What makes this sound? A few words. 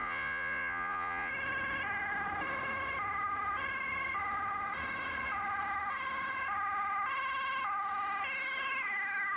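ambulance siren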